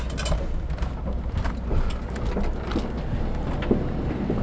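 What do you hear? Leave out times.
Footsteps and light knocks from handling a tripod-mounted camera while walking through an aircraft cabin, over a steady low hum.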